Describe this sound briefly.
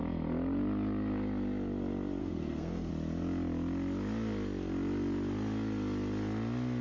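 Dirt bike engine revving up and down over and over, its pitch rising and falling with the throttle, as on a steep climb.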